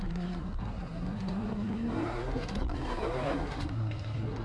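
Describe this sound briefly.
Ford Fiesta ST150 rally car's 2.0-litre four-cylinder engine heard from inside the cabin, revving up and dropping back repeatedly through gear changes, with steady stretches between, over constant tyre and gravel noise.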